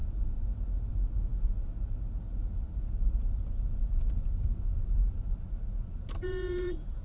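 Car's engine and road rumble heard inside the cabin, steady and low, with a short car-horn honk of about half a second near the end.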